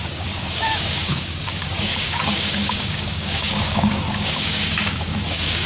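Tropical forest ambience: a high, steady insect drone that swells and fades, with scattered small clicks and rustles and one short squeak about half a second in.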